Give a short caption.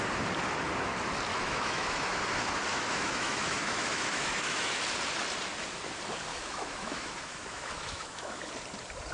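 Small surf breaking and washing up over shallow sand, with wind on the microphone.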